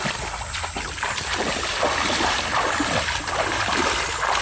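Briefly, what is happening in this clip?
A person wading through a shallow stream, water sloshing and splashing around the legs with small irregular splashes.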